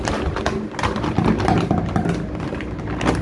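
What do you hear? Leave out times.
Plastic packet crinkling and rustling as dried red jujubes are tipped out of it, with irregular clicks and taps as the dates drop onto a ceramic plate.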